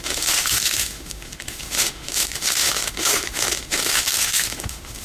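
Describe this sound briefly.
Foil trading-card pack wrappers being torn open and crumpled by hand, in irregular bursts of sharp crinkling.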